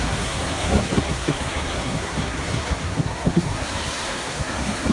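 Ocean surf churning and washing against a rocky shore, with seawater pouring back off the rock ledges in a steady rushing wash.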